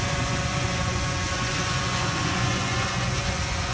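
Quadcopter drone hovering: a steady propeller hum made of several even tones, over a low rumble.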